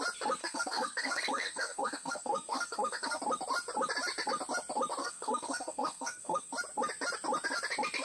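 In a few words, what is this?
waterhen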